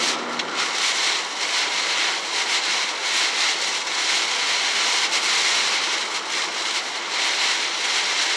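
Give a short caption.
Heavy rain and spray hissing on a moving car's roof and windshield, with wet-road tyre noise, heard inside the cabin.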